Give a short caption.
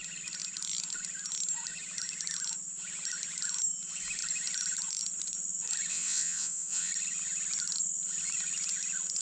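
Steady high-pitched insect drone, with a low even hum beneath and scattered light clicks and ticks.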